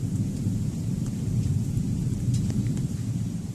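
Thunder rumbling continuously and deep, with a few scattered light ticks over it.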